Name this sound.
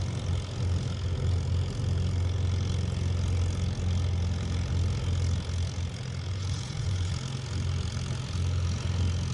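tractor engine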